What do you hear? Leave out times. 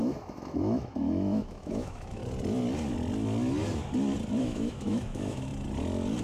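Enduro dirt bike engine under constant throttle changes on rough singletrack: the engine note rises and falls in short bursts.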